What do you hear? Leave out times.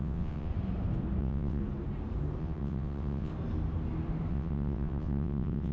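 Steady city traffic noise.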